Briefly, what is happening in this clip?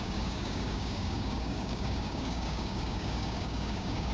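Mahindra Arjun Novo 655 DI tractor's four-cylinder diesel engine running steadily under load, driving a tractor-mounted paddy harvester as it cuts rice, with the harvester's machinery running along with it.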